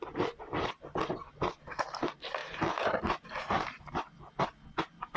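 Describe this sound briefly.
Crushed matcha ice being bitten and chewed close to a clip-on microphone.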